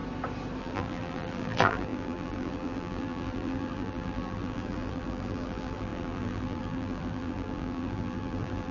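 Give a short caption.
JCB 3DX backhoe loader's diesel engine running steadily under digging load, with a few sharp knocks as the backhoe works the soil.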